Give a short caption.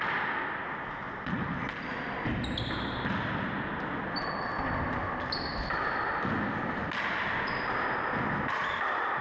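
Rubber handball bouncing in knocks, with short sneaker squeaks on the hardwood floor, ringing in the enclosed walls of the court.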